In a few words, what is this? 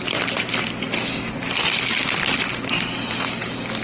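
plastic bag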